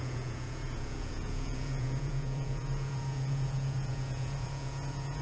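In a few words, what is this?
boat engine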